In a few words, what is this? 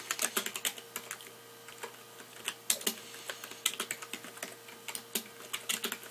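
clicking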